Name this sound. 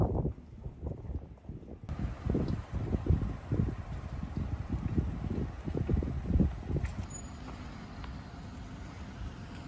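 wind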